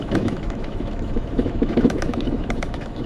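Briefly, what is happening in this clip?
A scooter riding along a concrete path: a steady rumble of its wheels and running gear, with irregular bursts of rattling and clatter as it goes over bumps and slab joints.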